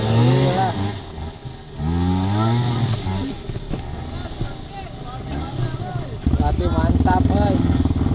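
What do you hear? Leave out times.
Trail motorcycle engines revving in short rising bursts as a bike is ridden up a muddy rut.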